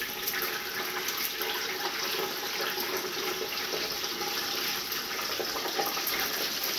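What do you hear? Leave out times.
Hot frying oil at 350 °F bubbling and sizzling as a whole turkey is lowered into a propane turkey fryer pot.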